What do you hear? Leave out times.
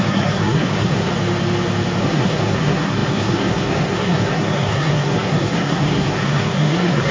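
1972 Weiler Matador SV metal lathe running with the chuck spinning, a steady motor and gearbox hum.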